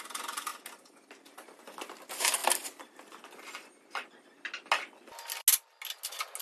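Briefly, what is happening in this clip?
Metal tools and parts clinking, tapping and knocking intermittently while work is done on a tractor's engine.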